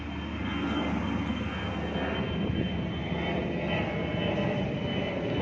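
A steady engine drone with a thin high whine over it, getting a little louder about half a second in.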